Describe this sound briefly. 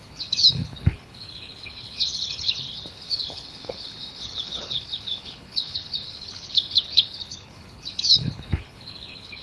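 Birds chirping in clusters of quick high trills.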